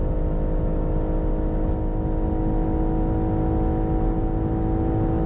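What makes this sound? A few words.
car engine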